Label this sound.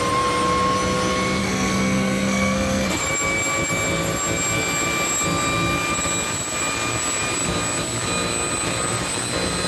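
race car engine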